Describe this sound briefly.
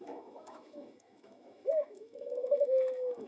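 White doves cooing.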